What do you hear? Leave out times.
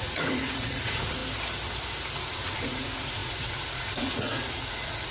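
Potato fingers deep-frying in hot refined oil in an aluminium pan: a steady sizzle, with a few sharp clinks of a metal spoon against the pan as they are stirred. The fries are already golden brown and are being fried further to crisp up.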